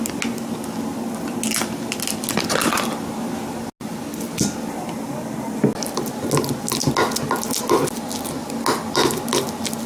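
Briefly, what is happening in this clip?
Close-up food-prep sounds. First a plastic mascarpone tub is opened, its lid and seal crinkling and clicking. Next a metal spoon taps and scrapes against a glass bowl as it works the soft cheese.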